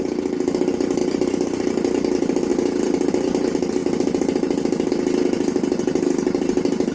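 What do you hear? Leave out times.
RCGF Stinger 20cc twin-cylinder boxer two-stroke engine running on its first start, turning a propeller, with its carburettor needles not yet adjusted. It runs steadily.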